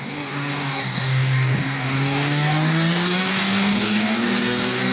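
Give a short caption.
Triumph motorcycle engine passing close by and accelerating through a corner, its pitch rising steadily as it pulls away.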